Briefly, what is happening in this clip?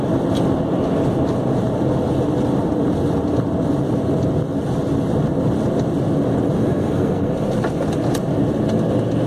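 Steady in-cabin road noise of a Chevrolet Cavalier cruising on a snow-covered highway: an even engine and tyre rumble with no changes.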